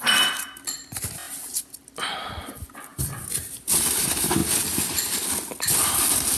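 Hands handling a cardboard shipping box and digging into styrofoam packing peanuts: a few light knocks and scrapes of the cardboard flaps, then continuous rustling and squeaking of the foam peanuts from about halfway in.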